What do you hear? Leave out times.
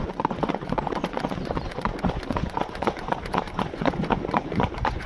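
Icelandic horse's hooves striking a paved road in a quick, steady run of hoofbeats, heard from the saddle.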